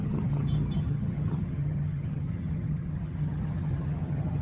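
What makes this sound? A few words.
road traffic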